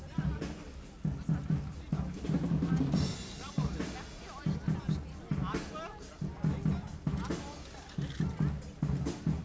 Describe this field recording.
soundwalk during the 25th anniversary of the fall of the berlin wall, the city, the country & me: november 9, 2014